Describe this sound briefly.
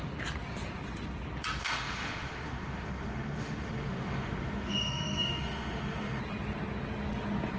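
Desktop jewelry laser welding machine being switched on.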